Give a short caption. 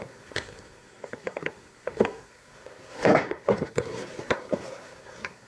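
A hexagonal cardboard figure box being handled and turned close to the microphone.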